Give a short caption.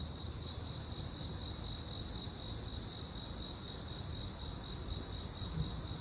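Steady high-pitched chorus of night insects chirping without a break.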